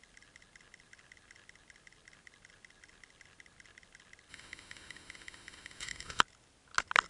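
Underwater recording from a camera towed behind a fishing lure: a faint, fast, steady ticking, then a single sharp click about six seconds in and a quick cluster of louder clicks near the end.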